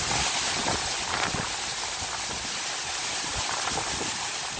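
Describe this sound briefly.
Strong, gusty wind rushing steadily, with irregular low thumps of wind buffeting the microphone.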